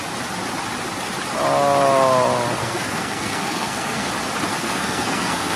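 Waterfall and the shallow stream below it rushing over rocks: a steady, even rush of water. About one and a half seconds in, a short, drawn-out voice sounds over it.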